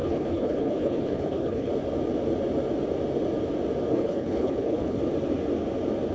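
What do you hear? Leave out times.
Steady rushing drone inside a U-2 reconnaissance jet's cockpit in flight: jet engine and airflow noise heard through the canopy, with a faint steady whine above it.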